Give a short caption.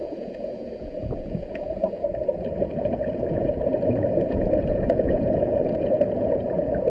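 Muffled underwater noise picked up through a camera's waterproof housing: a steady rushing rumble of water with gurgling, swelling and easing slowly.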